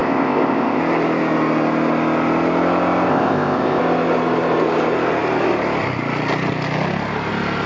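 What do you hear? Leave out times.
CFMOTO CForce 625 ATV's single-cylinder engine held on the throttle while spinning all-wheel-drive donuts on wet ice. The engine note rises and falls.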